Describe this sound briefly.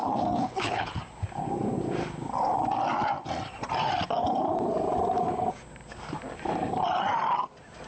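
Small dog growling over a bone, in long rumbling stretches with a few short breaks: he is guarding the bone and does not want to give it up.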